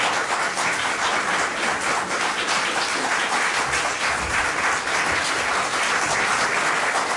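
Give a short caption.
Audience applause that breaks out suddenly after near silence and goes on steadily as many hands clapping.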